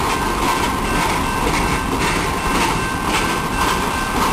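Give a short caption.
Freight train rolling steadily along, its wheels clicking over rail joints under a constant high-pitched squeal from the wheels on the rails.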